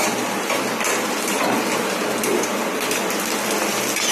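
Onions, sweet corn and curry leaves frying in oil in a kadai: a steady sizzle, with a steel spatula stirring and scraping through the mix and knocking against the pan a few times.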